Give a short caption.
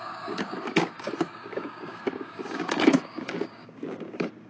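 Plastic toy garbage truck being handled: repeated clicks, knocks and clatter of its plastic parts.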